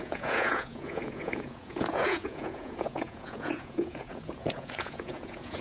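Biting into and chewing a soft black sesame sponge cake roll, with wet mouth noises and a few sharp clicks of the lips and tongue.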